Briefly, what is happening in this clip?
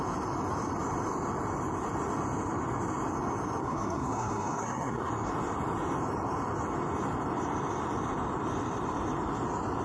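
Garden torch burning with a steady, even rush of flame, firing into the tube of a small cast-ceramic forge.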